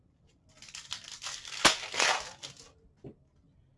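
Trading cards and foil pack wrappers being handled: soft rustling and crinkling for about two seconds, with one sharp click in the middle.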